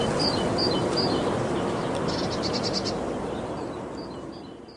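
Nature ambience of small birds giving short, repeated high chirps, with a brief fast insect-like trill a little past the middle, over a soft hiss. The whole bed fades out to silence at the end.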